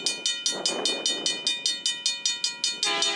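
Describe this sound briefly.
Horn of CN's GE C40-8M cowl locomotive 2431 sounding the grade-crossing signal as the train approaches.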